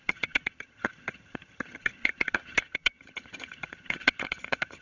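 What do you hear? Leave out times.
Mountain bike riding fast down a rough dirt trail, heard from a camera on the bike: constant rattling and clattering of the bike over bumps, with tyre rumble on dirt and wind noise.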